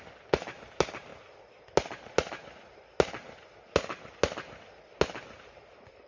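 Fireworks going off: about ten sharp bangs at irregular intervals, the first two in a quick pair, spread over five or six seconds.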